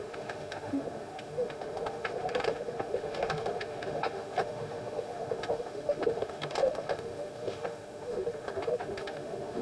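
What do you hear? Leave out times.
Underwater hockey heard through an underwater camera: a steady, muffled underwater rush with frequent, irregular sharp clicks and knocks from the play on the pool floor.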